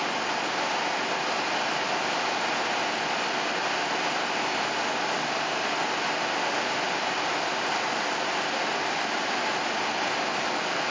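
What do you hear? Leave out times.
Diesel railcar idling steadily while standing at the platform, a constant engine and equipment hum.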